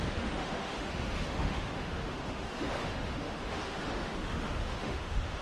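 Sea water rushing and lapping along the hulls of a sailing catamaran under way, a steady wash of noise, with some wind on the microphone.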